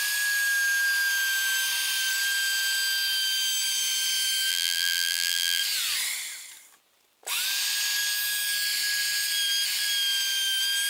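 Handheld router with a flush-trim bit: its motor spins up to a steady, faint high whine, winds down about five and a half seconds in, then spins up again after a brief silence and runs steadily.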